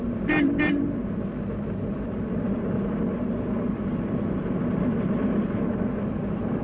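Car horn giving two short toots about half a second in, followed by a car engine running steadily as the car drives up.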